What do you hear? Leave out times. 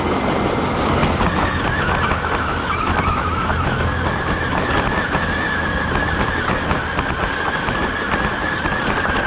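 RC car driving along a rough asphalt path, heard from on board: a steady motor and drivetrain whine that dips and rises with speed over a constant rumble and crackle of tyres on the coarse surface.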